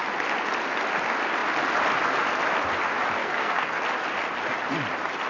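Audience applauding, starting at once and dying away slowly near the end.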